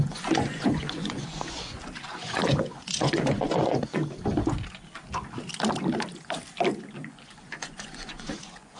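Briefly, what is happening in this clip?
Water splashing and sloshing as a hooked fish thrashes at the surface beside an aluminium boat, with scattered sharp knocks and clicks.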